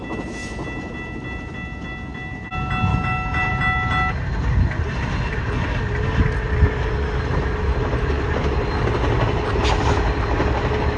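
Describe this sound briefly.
Two CN diesel locomotives running light, with no cars behind them, passing by.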